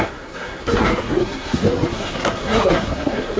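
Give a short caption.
Dirt bike ridden hard over rough, rocky ground: a fluctuating rumble with frequent knocks and clatter, and wind buffeting the microphone.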